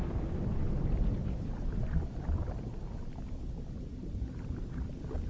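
Volcanic eruption rumbling: a deep, continuous rumble with scattered crackles and pops.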